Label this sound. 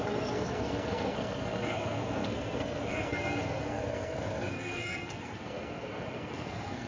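vehicle horn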